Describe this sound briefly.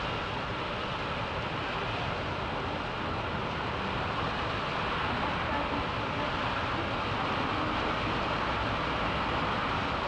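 Steady rush of a thunderstorm downpour over a city, mixed with the hiss and hum of traffic on wet streets.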